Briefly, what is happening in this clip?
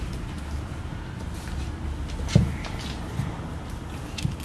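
Cat hissing in several short bursts, a defensive warning from a cat stressed and upset after being taken for its vaccinations.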